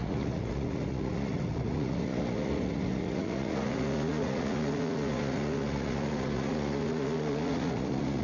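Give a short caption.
Super stock race car's engine heard from inside the cockpit.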